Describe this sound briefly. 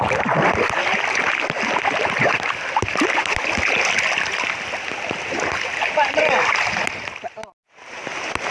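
Muffled sound of water heard from a phone camera held underwater: low rumbling and gurgling with many scattered knocks and clicks.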